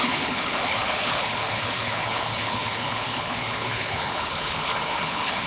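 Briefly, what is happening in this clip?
Sawmill band saw running and cutting lengthwise through a jackfruit wood log: a steady high hiss from the blade in the wood over the machine's drone.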